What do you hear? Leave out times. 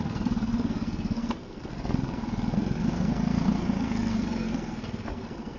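Small outboard motor on an inflatable dinghy running just after a choke start.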